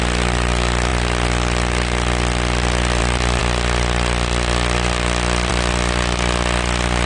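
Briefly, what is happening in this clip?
Steady low electrical hum with a buzzing stack of overtones over an even background hiss, unchanging, with no programme sound.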